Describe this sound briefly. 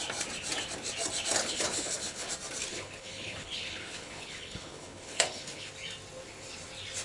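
Wooden spatula scraping and prying along the edge of a Teflon nonstick pan, loosening the rim of a thin omelette from the pan.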